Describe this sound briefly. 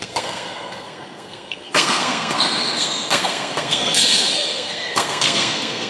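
Badminton rackets striking a shuttlecock in a fast doubles rally: about six sharp hits.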